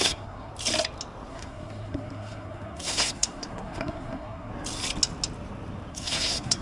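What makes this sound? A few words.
bleed valve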